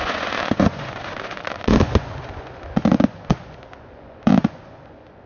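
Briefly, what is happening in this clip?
Aerial firework shells bursting in a display.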